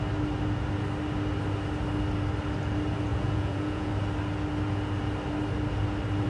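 Steady machinery hum, typical of a test tank's water pump: a constant low tone over an even hiss that does not change.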